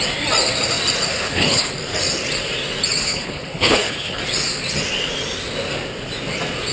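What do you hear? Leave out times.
Electric 2wd RC buggies racing on an indoor dirt track: a high motor whine that rises and falls as the cars accelerate and brake, with a few sharp knocks from landings or hits against the track boards.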